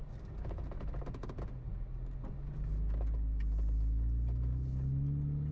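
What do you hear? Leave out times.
Jeep engine running as it drives along a rough dirt trail, the engine note rising and falling a few times with the throttle.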